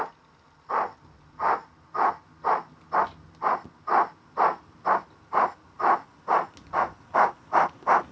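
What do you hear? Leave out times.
Digital (DCC) steam sound from a Bachmann Ivatt Class 2 OO gauge model locomotive, played by a LokSound Micro decoder through a thin flat speaker in the tender.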